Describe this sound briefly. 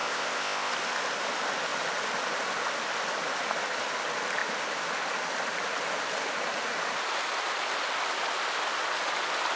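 Creek water flowing steadily, an even rushing hiss with no breaks.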